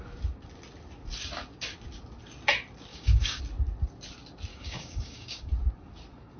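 A plastic syringe wrapper being handled and torn open: scattered crinkles and rustles, with a few soft low thumps of movement.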